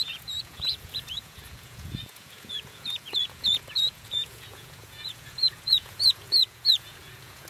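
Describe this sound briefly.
Newly hatched ducklings peeping.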